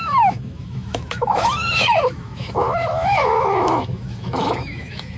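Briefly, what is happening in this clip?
Orange tabby kitten meowing with its face in a food bowl.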